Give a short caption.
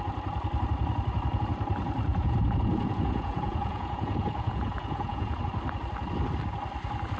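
Motorcycle engine running at low speed on a rough gravel track, swelling a few times as the throttle opens and easing off between.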